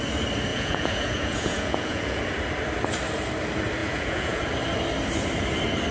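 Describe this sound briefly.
Class 450 Desiro electric multiple units running past along the platform.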